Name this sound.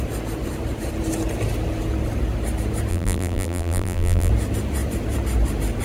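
colour pencil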